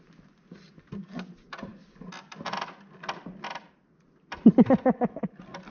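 Knocks and clicks on a wooden ladder, with a louder short creak about four and a half seconds in.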